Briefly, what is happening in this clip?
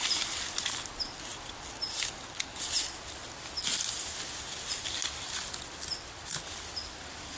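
Rustling of low bilberry shrubs as berries are picked by hand, broken by scattered sharp clicks.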